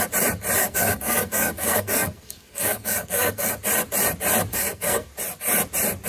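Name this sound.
hand saw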